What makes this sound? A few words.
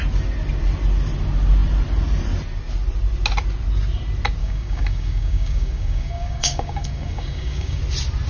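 piston ring compressor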